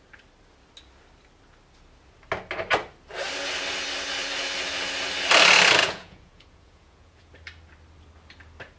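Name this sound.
cordless drill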